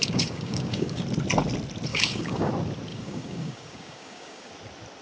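Wind buffeting the microphone over a rushing river current, with a few short sharp sounds in the water. The rumble drops away about three and a half seconds in, leaving the quieter run of the river.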